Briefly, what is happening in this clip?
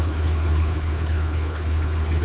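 A steady deep hum with a fainter hiss above it, unchanging throughout.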